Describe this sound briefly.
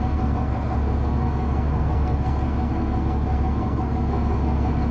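Diesel bus engine, a Cummins ISC in a 2001 New Flyer D30LF, idling steadily, heard from inside the passenger cabin with a strong low hum.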